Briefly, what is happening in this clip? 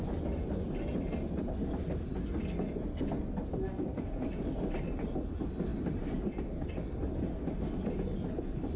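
Narrow-gauge White Pass and Yukon Route passenger train running, heard from aboard: a steady rumble of steel wheels on rail with scattered clacks.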